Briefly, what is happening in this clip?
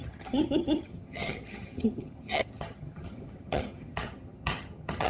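Milk poured from a plastic bottle into a plastic cup, with a short laugh.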